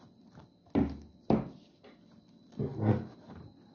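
Plastic cling film being stretched over a glass bowl and pressed into place: two sharp knocks about a second in, half a second apart, then a longer rustling bump around three seconds in.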